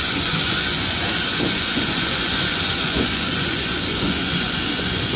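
Steam locomotive blowing off a steady hiss of escaping steam, over the low rumble of its coaches rolling slowly past.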